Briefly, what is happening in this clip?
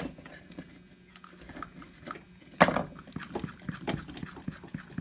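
Lab glassware and utensils being handled over a steady electrical hum. There are a few sharp knocks.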